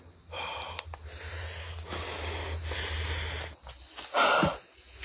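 A man breathing heavily and close to the phone microphone, in soft drawn-out breaths, with a louder voiced exhale that falls in pitch near the end.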